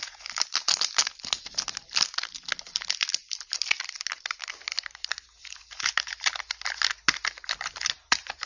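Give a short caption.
Foil wrapper and sealing film of Kinder Joy eggs crinkling and tearing as fingers peel and unwrap them.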